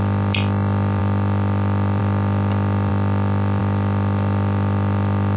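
Steady low electrical hum, with one short click less than half a second in.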